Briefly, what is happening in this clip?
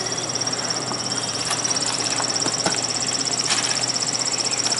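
An insect trilling steadily in a high, rapidly pulsing tone.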